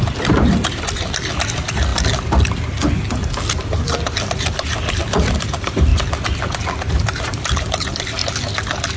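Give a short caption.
Golden snub-nosed monkey eating orange close up: wet chewing and mouth smacking, with irregular clicks and soft low thumps.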